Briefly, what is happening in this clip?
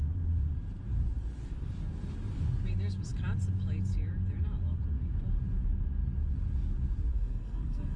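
Steady low rumble of a car's engine and tyres heard from inside the cabin while it drives slowly on snowy streets, with faint voices at times.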